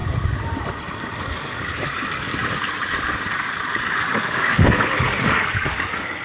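Small stream of running water, faint, swelling louder about four and a half seconds in, with one dull thump at about that point.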